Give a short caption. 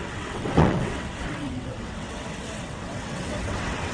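Hissing of a fire hose's water spray and steam on a burning car.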